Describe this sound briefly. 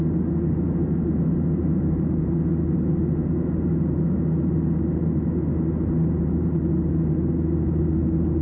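Cabin noise of a Boeing 737-700 in flight, heard from a window seat beside the engine: the CFM56-7B turbofans and the air rushing past the fuselage make a loud, steady drone with a low hum.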